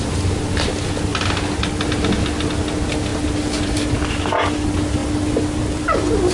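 Puppy crying: a short squeak about two-thirds of the way through, then a brief whimper that slides down in pitch near the end, over a faint steady hum and a few soft clicks.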